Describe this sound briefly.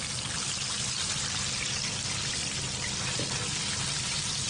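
Battered chicken pieces deep-frying in a frying pan of hot oil: a steady crackling sizzle.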